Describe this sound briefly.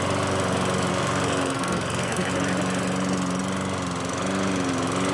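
Small gasoline walk-behind lawn mower engine running continuously while being pushed through deep snow to clear it, its pitch wavering up and down.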